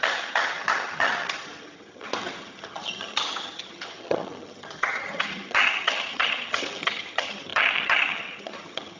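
Table tennis ball bouncing in quick light clicks, a few per second. The clicks pause for a moment in the middle and stop near the end, with faint voices in the hall.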